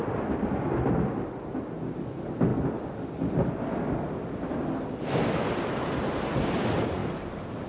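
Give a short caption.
Thunderstorm.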